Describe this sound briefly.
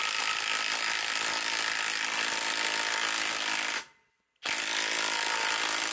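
DeWalt Atomic DCF921 cordless impact wrench hammering through a right-angle adapter on a long screw in a log.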